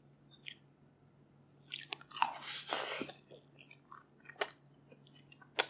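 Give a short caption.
Close-miked eating of grilled stingray and steamed rice: chewing and many short, wet mouth clicks.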